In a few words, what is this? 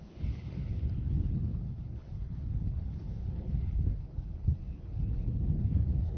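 handling noise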